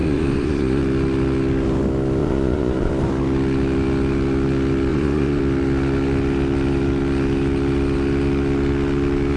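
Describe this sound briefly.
Honda CG 160 single-cylinder motorcycle engine running at steady high revs at speed, with wind rushing over the microphone.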